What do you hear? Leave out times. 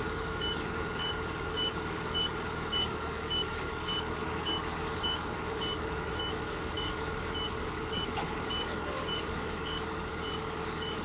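Kubota Harvest King crawler combine harvester's engine running steadily as it backs slowly off a trailer.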